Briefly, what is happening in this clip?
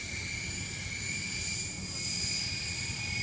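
Syma S033G electric RC helicopter in flight: a high-pitched whine of its electric motors and rotors, the pitch wavering and sweeping up and down as the throttle and direction change.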